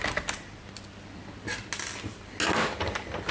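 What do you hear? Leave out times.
Small scattered clicks of a screwdriver turning out a keyboard screw from the underside of a Lenovo ThinkPad T430s laptop.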